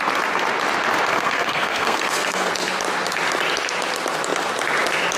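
Congregation applauding: dense, steady clapping that starts suddenly and breaks off near the end.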